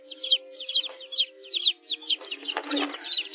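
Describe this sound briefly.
A group of newly hatched chicks peeping constantly: many short, high, falling chirps overlapping in quick succession.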